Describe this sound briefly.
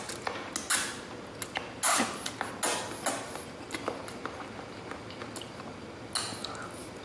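Close-up chewing of a mouthful of lo mein noodles.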